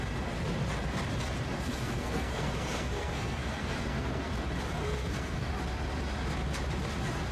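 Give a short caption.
Loaded coal hopper cars of a freight train rolling past close by: a steady, heavy rumble of wheels on rail with clatter and a few sharp clicks.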